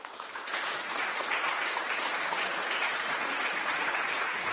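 Audience applauding at the end of a talk: many people clapping, starting up together and building quickly to a steady ovation.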